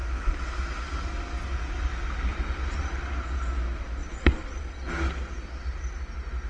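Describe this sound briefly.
Electric go-kart driven hard around a track, heard from on board: a motor whine rising and falling with speed over a heavy low rumble of vibration and wind, with several sharp knocks along the way.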